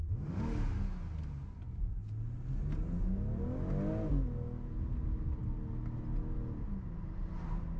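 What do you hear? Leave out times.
BMW X3 M40i's turbocharged 3.0-litre inline-six engine running under way.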